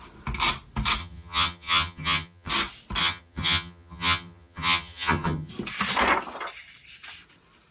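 Paper being rubbed and swept by hand on a cutting mat: a quick run of about ten short rasping strokes, two or three a second, then two longer swipes.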